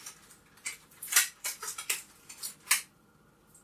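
Small metal control plate of a Telecaster-style guitar kit being unwrapped and handled: a series of light metallic clinks and rustles of packaging.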